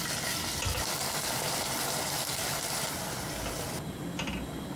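Chicken drumettes and red curry paste sizzling in hot oil in a pot, stirred with a wooden spoon that knocks against the pot now and then, the sharpest knock about a second in. About four seconds in the sizzling stops and the sound becomes much quieter.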